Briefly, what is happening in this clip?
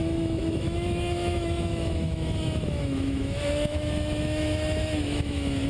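Sport motorcycle engine running hard at high revs at track speed, with heavy wind noise over the onboard camera.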